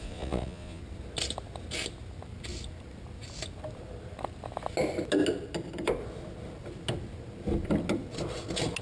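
Scattered small metal clicks, taps and scrapes of a screwdriver working at the parking-brake cable clip on a rear brake caliper. The clicks are sparse at first, bunch together about four and a half to six and a half seconds in and again near the end, where one sharp click is the loudest.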